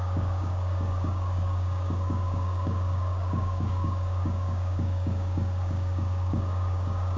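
Steady low electrical hum with a faint higher steady tone, and faint soft ticks a few times a second.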